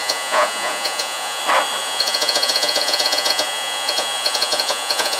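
Rapid ticking of a computer disk drive seeking: a run of about ten sharp clicks a second lasting over a second, with scattered single ticks around it, over a faint steady high whine.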